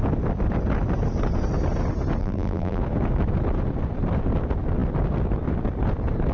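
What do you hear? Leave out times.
Wind rushing and buffeting over the microphone at the side window of a moving bus, over the steady low rumble of the bus and its tyres on the road.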